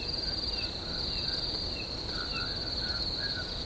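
Steady high-pitched insect trill, with short chirps repeating irregularly beneath it.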